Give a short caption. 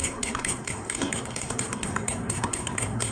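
Metal spoon stirring liquid batter in a ceramic bowl, clinking rapidly against the bowl. A couple of single taps come first.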